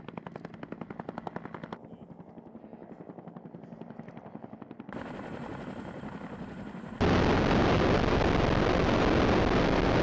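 Military helicopter rotors: a fast, even rotor thudding at first, then a CH-47 Chinook's twin rotors and engines close by as it hovers low over snow. About halfway through comes a much louder rushing stretch of about three seconds that stops abruptly.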